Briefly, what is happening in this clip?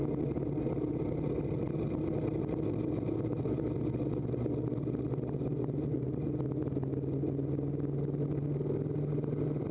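Harley-Davidson V-twin motorcycle engine running steadily under load, pulling the bike up a mountain grade, with tyre and wind noise.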